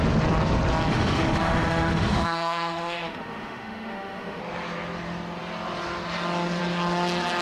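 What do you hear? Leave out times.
Small-displacement racing sedan engine heard onboard under race load.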